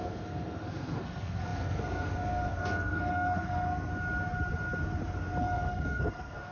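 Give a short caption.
Car ferry's machinery running.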